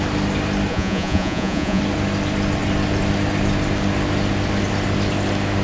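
Steady hum and water rush of a reef aquarium's pumps circulating the tank water.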